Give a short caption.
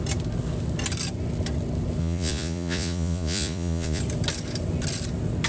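Tripe sizzling on a grill grate over open flame, with frequent sharp crackles and pops at irregular intervals over a steady low rumble and hum from the grill.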